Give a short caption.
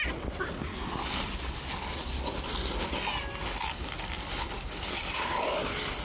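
Cats meowing several times.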